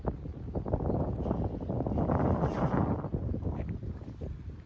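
Wind buffeting the microphone, a low rumble with irregular gusts that swell about two seconds in and then ease off.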